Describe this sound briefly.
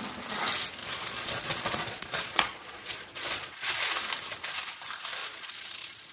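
Plastic packaging crinkling and rustling as it is handled, in a dense run of irregular crackles.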